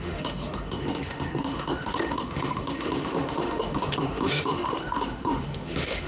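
Kitchenware clinking: utensils knocking and scraping against dishes or a pan, a busy run of light clinks with a sharper knock about five and a half seconds in.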